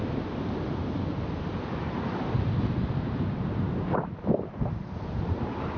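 Steady wind rushing over a GoPro's microphone on a moving bicycle, with a couple of brief thumps about four seconds in.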